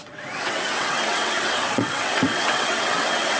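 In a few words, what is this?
hair dryer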